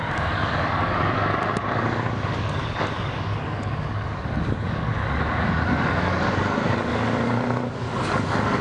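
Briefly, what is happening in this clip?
Scania trucks and cars driving past close by, engines running and pulling away, their pitch rising and falling as they pass.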